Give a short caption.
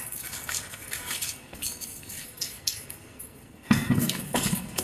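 Metal clinking and rattling as a heavy bus wheel is worked into place on a wheel dolly.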